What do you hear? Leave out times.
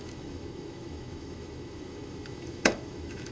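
Small metal clicks and ticks of a driver bit working screws into the aluminium rear housing of a Delco alternator, about a dozen scattered through.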